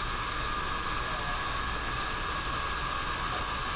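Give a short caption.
Steady hiss of dental equipment running, with a few faint steady whistling tones above it.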